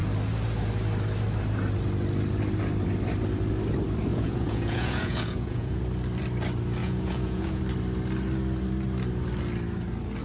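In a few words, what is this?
vehicle engine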